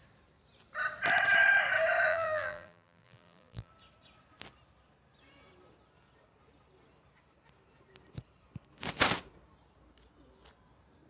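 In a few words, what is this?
rooster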